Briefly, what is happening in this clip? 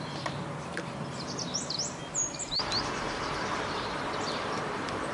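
Birds chirping and calling over a steady outdoor hiss, with a few sharp clicks.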